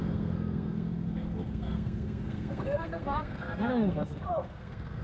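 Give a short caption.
A Yamaha scooter riding along.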